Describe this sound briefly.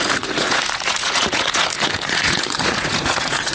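50p coins clicking against one another as they are handled.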